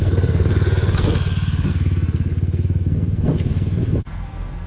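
Red dual-sport motorcycle's engine running steadily close by, a loud, fast, even pulse. It cuts off suddenly about four seconds in, leaving quieter road traffic.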